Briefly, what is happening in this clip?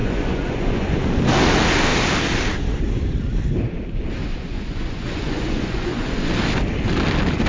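Wind rushing over the microphone of a camera on a tandem paraglider in flight, a loud steady rumble that rises in three stronger gusts.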